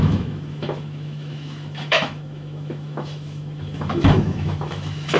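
Refrigerator door and food packaging being handled: a few separate clicks and knocks, with a dull thud about four seconds in, over a steady low hum.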